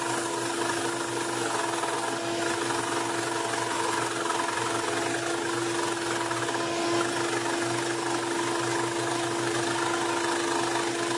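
1-inch belt sander running with a steady hum while a briar block is held against the belt, sanding a flat spot into the wood.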